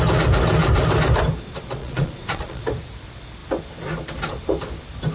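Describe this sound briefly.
Sewing machine stitching a blanket stitch on applique.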